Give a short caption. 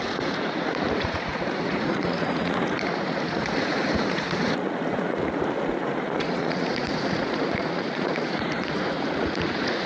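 Steady rain falling on the lake surface around a kayak, with scattered sharp taps of nearby drops.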